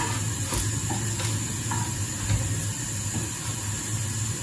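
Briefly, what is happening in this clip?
Food frying in oil in a pan: a soft, steady sizzle with scattered light clicks, over a low steady hum.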